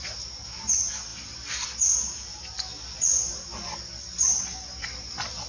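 Outdoor ambience: a short, high chirp repeats about once a second over a steady high insect-like hiss, with a few faint clicks between.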